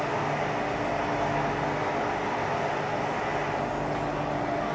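CR400BF high-speed train's traction motors humming in a few steady tones over the even rolling and running noise of the moving train, heard from the vestibule between cars.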